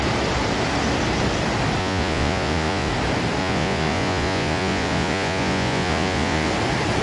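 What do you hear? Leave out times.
Fast mountain river rushing over boulders in shallow rapids: a steady, unbroken rush of white water.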